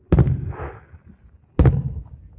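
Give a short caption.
Aerial firework shells bursting.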